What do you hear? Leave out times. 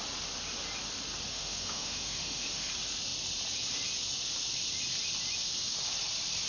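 Steady, high-pitched drone of an insect chorus from the surrounding summer woods.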